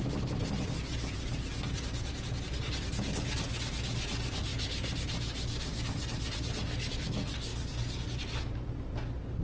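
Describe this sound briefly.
Light hand sanding of a wooden rifle stock's freshly colour-restored finish with 400-grit sandpaper.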